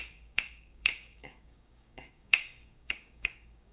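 Gum chewing: a run of sharp snapping clicks, about two a second at an uneven pace.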